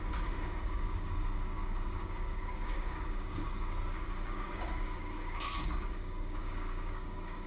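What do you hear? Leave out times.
Electric hand mixer running steadily, its beaters whirring through a bowl of batter-like mixture, with a few sharp clicks as they knock the bowl.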